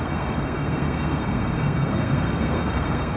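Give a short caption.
Steady low rumble of road traffic.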